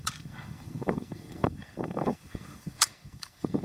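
Scattered knocks and thumps, with two sharp cracks, one about a quarter second in and one about three seconds in.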